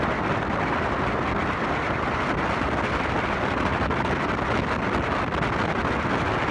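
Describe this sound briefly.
Road and wind noise of a car driving through a long covered bridge.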